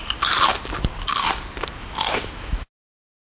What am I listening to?
chip bite 1
biting a chip
crunching, chew